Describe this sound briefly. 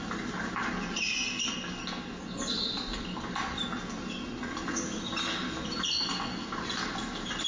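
Table tennis ball clicking back and forth in a rally, sharp irregular knocks of paddle strikes and table bounces, with short high squeaks of shoes on the sports-hall floor.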